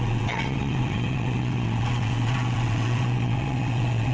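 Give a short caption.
Kubota U25-3 mini excavator's three-cylinder diesel running steadily while the hydraulics work the boom, arm and slew.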